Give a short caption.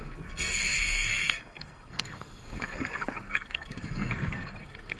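A scuba diver breathing underwater through a regulator.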